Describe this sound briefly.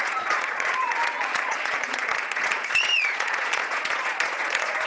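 Theatre audience applauding steadily, with scattered whistles and cheers over the clapping.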